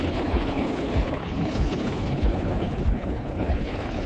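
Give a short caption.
Steady rushing noise of a downhill ski run: wind buffeting the microphone, with frequent low rumbling gusts.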